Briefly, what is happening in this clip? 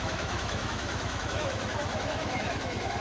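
A motor vehicle engine running close by, with a fast, even throb, under the chatter of a crowd.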